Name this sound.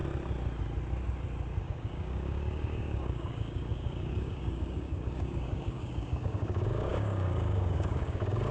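motorcycle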